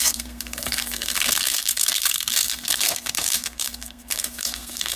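Plastic trading-card pack wrapper being torn open and crinkled by hand, a run of sharp crackling tears and rustles, loudest in the middle.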